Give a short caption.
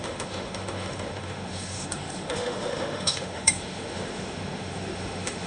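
Cutlery clinking and tapping against a plate while eating: a handful of sharp clicks spread out.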